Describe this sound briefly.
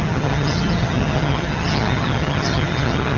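Cessna CitationJet CJ2's twin Williams FJ44 turbofans at low taxi power, heard from a distance as a steady low rumble with a faint high whine.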